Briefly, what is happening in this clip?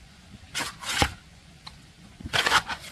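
A long-handled shovel blade chopping and scraping into soil and weeds.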